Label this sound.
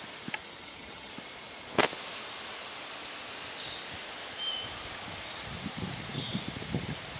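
bird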